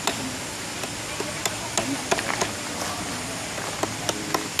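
Long knife blade cutting and splitting thin bamboo strips: a run of sharp, irregular clicks and knocks, clustered in quick groups around two seconds in and again near the end.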